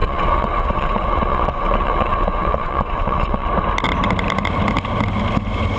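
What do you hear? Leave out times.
Steady wind rush on a handlebar-mounted camera's microphone, with road rumble, from a bicycle riding along a city avenue.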